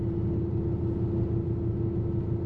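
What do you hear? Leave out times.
Inside a KiHa 261 series diesel express railcar running at speed: a steady diesel engine hum over the rumble of wheels on rail.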